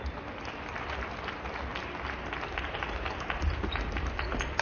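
Table tennis rally: the celluloid-type ball ticks sharply off the paddles and the table in a quick, irregular series of clicks over a steady hiss of hall noise, with a couple of louder hits near the end.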